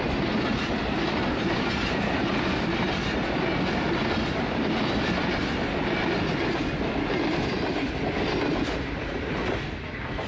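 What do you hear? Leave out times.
A GEU-40 diesel-electric locomotive passing at speed.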